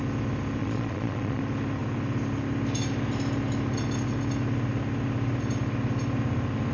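A steady low mechanical hum runs unchanged, with a few faint light clicks about two and a half to three and a half seconds in.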